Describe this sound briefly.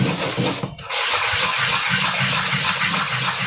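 Hand-sanding angsana (sono kembang) wood on 800-grit silicon carbide sandpaper, the finest, final smoothing grit.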